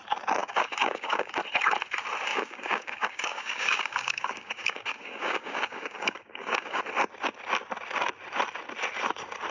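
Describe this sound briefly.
Shaved ice with frozen mixed berries crunching close to a clip-on microphone.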